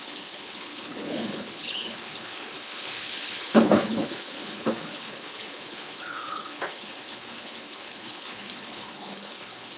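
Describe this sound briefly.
Mutton koftas sizzling steadily as they fry directly in oily masala in a wok.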